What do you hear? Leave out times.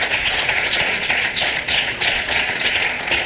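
A small group of people applauding, many hand claps overlapping in a steady patter.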